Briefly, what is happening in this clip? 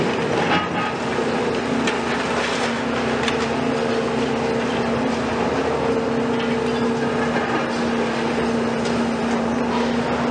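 Diesel excavator engine running with a steady hum while a Volvo EC250 works its arm through broken concrete rubble, with scattered knocks and scrapes of concrete a few times.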